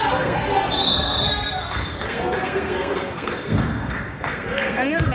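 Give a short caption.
A basketball bouncing on a hardwood gym floor during play, repeated sharp bounces among shoes on the court, with indistinct voices of players and spectators echoing in a large gym.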